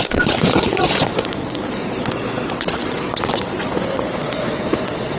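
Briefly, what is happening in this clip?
Crunching and crackling of twigs and frozen leaves at a small kindling fire being lit.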